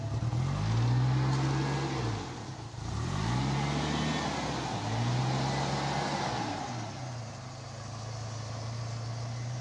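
Nissan Terrano 4x4's engine revving up and falling back three times, then running at a steady speed from about seven seconds in.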